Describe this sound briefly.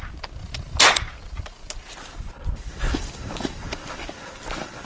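9mm carbine shots fired at a ballistic plate.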